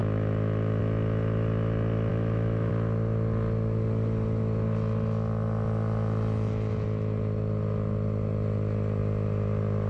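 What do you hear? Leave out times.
Kawasaki Z125's small single-cylinder four-stroke engine running at a steady engine speed while cruising, its pitch almost unchanged throughout.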